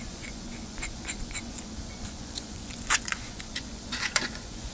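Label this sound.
aluminium foil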